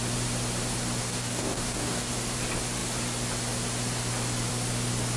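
Steady hiss with a low, even hum, the background noise of an old film soundtrack, with no other sound standing out.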